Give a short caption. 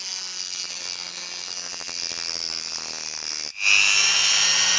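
Small handheld rotary tool spinning a cutting disc against a phone circuit board, cutting notches to free the SIM card reader.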